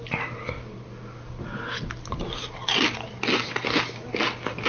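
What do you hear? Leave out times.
Close-up crunching and chewing of Takis rolled corn tortilla chips, in spells of rapid crunches with short pauses between mouthfuls.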